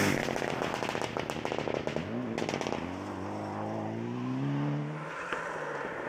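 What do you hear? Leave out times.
Several rally cars at speed, one clip after another: engines revving hard, rising and dropping through gear changes.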